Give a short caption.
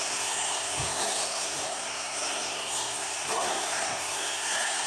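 Several 1/10-scale electric stadium trucks racing on a dirt track: their motors whine up and down as they accelerate and brake, over a steady hiss of tyres on dirt, with a few short knocks.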